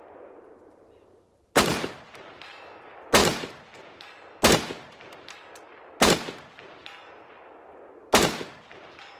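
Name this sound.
rifle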